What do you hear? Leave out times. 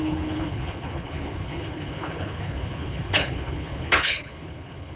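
Pots and dishes clinking and knocking as they are handled at a kitchen sink: scattered single strikes.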